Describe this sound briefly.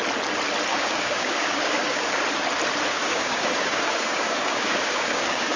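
Small waterfall spilling over rocks into a pool, a steady splashing of running water.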